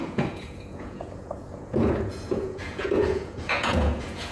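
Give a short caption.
Metal kitchenware clattering: dishes and utensils knocking and clinking.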